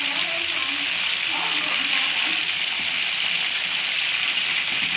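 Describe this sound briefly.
Whole quails deep-frying in a pan of hot oil with garlic cloves: a dense, steady sizzle of bubbling oil.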